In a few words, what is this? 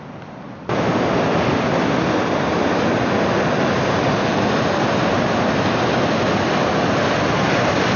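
ocean waves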